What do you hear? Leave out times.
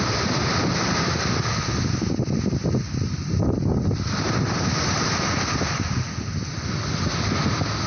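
Sea surf breaking and washing up a sandy beach in a steady rush.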